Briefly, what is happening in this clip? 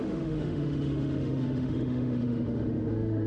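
Supercharged Yamaha RX1 snowmobile engine, an inline-four four-stroke, running unmuffled in a car and heard from inside the cabin as it is driven.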